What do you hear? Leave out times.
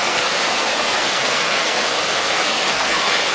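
Mountain creek rushing over rocks and boulders, a steady rush of water that grows gradually louder.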